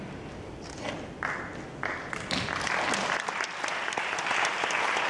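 Audience applauding: the clapping starts about one and a half seconds in and quickly swells into full, steady applause.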